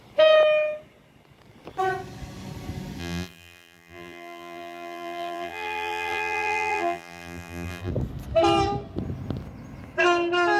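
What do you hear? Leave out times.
Passenger train horns sounding many short blasts in quick succession, alternating between a lower and a higher tone, some cut off abruptly. Between the blasts a train's low running rumble is heard.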